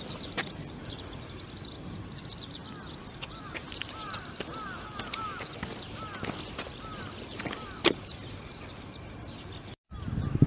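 Small birds calling in quick series of short chirps against a steady outdoor hiss, with scattered sharp clicks of footsteps and a small dog's steps on wet asphalt. The sound drops out for a moment near the end, and louder rustling steps follow.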